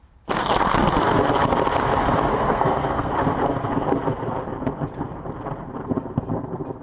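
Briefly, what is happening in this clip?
Thunder from a very close lightning strike, a bolt from the blue striking miles outside the storm.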